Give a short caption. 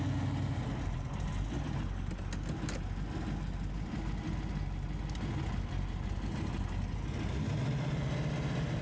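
Car engine running steadily, heard from inside the cabin while the car drives slowly over a dirt track.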